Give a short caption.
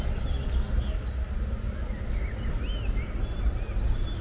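Small birds chirping with short, high calls, some with quick rising and falling glides, over a steady low rumble.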